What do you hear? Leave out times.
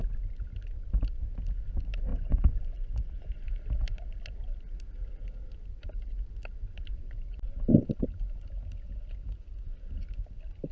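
Underwater camera audio while snorkeling: a muffled low rumble of moving water with scattered sharp clicks.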